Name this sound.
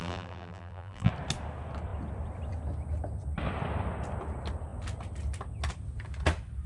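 shotgun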